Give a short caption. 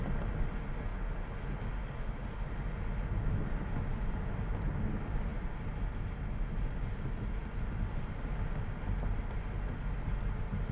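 Car driving at steady speed, heard from inside the cabin: a continuous low rumble of engine and tyres on the road.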